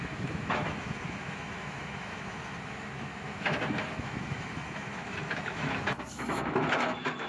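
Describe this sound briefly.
Hydraulic crawler excavator's diesel engine running under load as it swings and dumps soil into a steel dump-truck body, the dirt pouring in as a loud rushing spill.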